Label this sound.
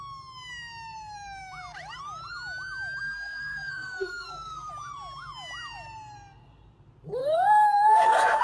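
siren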